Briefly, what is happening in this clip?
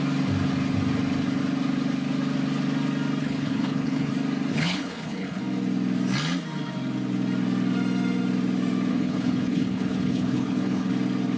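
Freshly restored M29C Weasel's Studebaker Champion six-cylinder flathead engine, just brought back to life, running smooth and steady.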